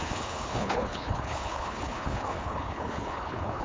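Wind rushing over the camera microphone and mountain-bike tyres rumbling on a dirt trail as the bike rolls downhill at speed, a steady noise.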